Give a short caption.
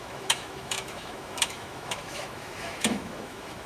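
Storm window being worked free by hand from an aluminium ladder: about six sharp clicks and knocks at irregular intervals.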